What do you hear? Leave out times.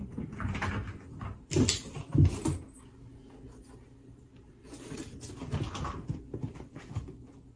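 Soft scuffling and rustling on fabric from tiny kittens tumbling and playing, in two spells.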